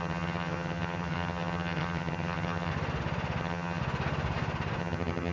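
Small engine running steadily at constant speed, with a dense rough hiss over its even pulsing.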